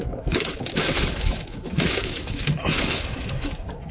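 Crushed ice in a boat's fish box crunching and clinking as a red snapper is pushed into it, in several sharp crunches.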